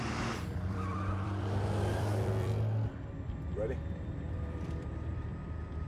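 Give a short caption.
Heavy armored truck's engine running loud as the truck drives in, with tyre noise building.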